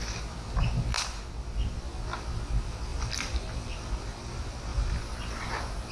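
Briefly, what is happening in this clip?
Firewood cracking as a wood fire is tended.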